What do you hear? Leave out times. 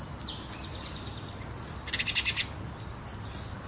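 Small songbirds chirping.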